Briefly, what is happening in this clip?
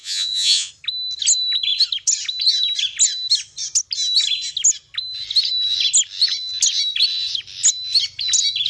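Small-bird lure recording: a dense, unbroken chorus of small songbirds chirping and twittering over one another, with one high note repeated again and again, over a faint low hum.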